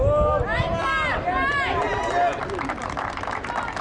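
A voice speaking loudly, followed by a dense run of sharp claps in the second half, the scattered hand-clapping of a small crowd.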